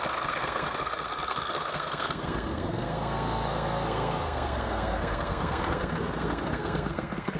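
Briggs & Stratton V-twin lawn tractor engine cranked by its electric starter, catching about two and a half seconds in and revving up, then running and dying away near the end. It starts promptly with the choke lever held fully up, which closes the choke despite play in the loose choke linkage.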